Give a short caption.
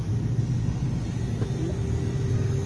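Car engine and road rumble heard from inside the cabin as the car drives off through traffic, a steady low drone.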